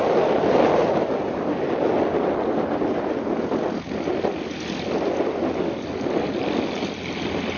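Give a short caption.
Reims Cessna 150 light aircraft's piston engine and propeller running at low taxi power as it taxis on grass, a steady low drone.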